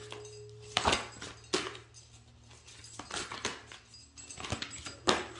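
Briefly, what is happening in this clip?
Tarot cards being handled and laid down on a table: about half a dozen sharp, separate taps and clicks.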